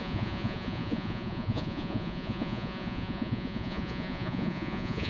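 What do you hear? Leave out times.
Heavy rain and a vehicle's engine running steadily, heard from inside the moving vehicle.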